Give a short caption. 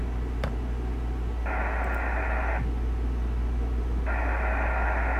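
VARA HF modem sending repeated connect requests over an HF radio: a long burst of data tones.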